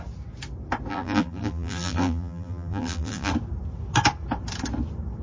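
Click-type torque wrench set to 36, ratcheting in short runs of sharp clicks as the transmission mount bolts are torqued down.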